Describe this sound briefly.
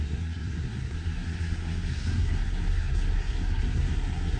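Steady low rumble and hiss of wind buffeting the microphone.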